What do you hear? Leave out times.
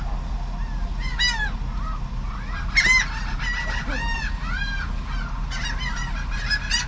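A flock of gulls calling over one another.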